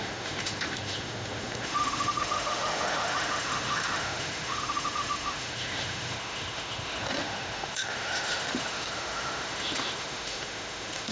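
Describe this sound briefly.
An open fire crackling under a wire grill, with irregular sharp pops throughout. Birds chirp in the background.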